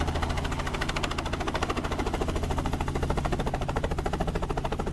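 Small piston helicopter hovering low, its two-bladed main rotor beating in a rapid, even chop over a steady engine hum.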